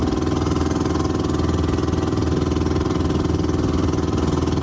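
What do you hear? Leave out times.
Outrigger boat's (bangka's) engine running steadily underway, with wind and water rushing past the boat.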